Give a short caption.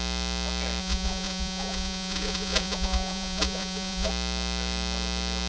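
Steady 60 Hz mains hum with a buzzing edge, electrical interference recorded through the camera while it ran on its AC adapter: a ground-loop fault in the recording, not a sound in the room.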